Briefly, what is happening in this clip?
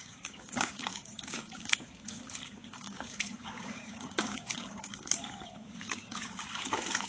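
Shallow muddy water sloshing and dripping as people wade through it and grope in the mud by hand, with scattered small splashes.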